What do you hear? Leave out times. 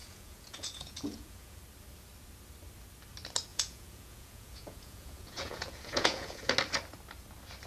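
Plastic LEGO bricks being handled, sorted and pressed together: irregular clusters of small clicks and clatter.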